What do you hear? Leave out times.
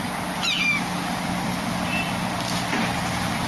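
Young kittens mewing.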